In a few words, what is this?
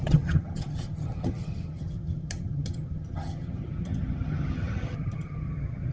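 clicks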